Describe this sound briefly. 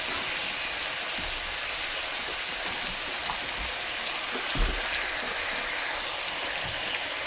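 Diced meat sizzling steadily as it fries in a nonstick pan.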